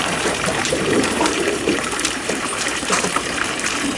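Water trickling and dripping near the boat, with scattered small ticks and clicks.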